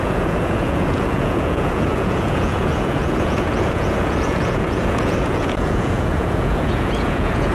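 Steady hum of city road traffic, with a few faint high chirps now and then.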